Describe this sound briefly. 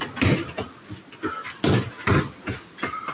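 A football being kicked and coming back off a rebound wall in a passing drill.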